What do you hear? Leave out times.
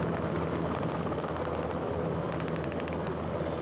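NH90 military helicopter flying low: steady rotor and turbine noise with a constant low drone.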